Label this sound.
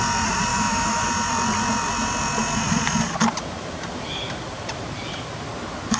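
camera zoom motor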